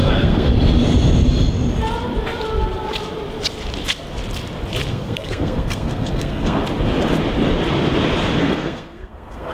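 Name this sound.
train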